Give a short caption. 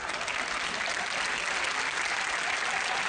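Studio audience applauding steadily: a dense, even patter of many hands clapping.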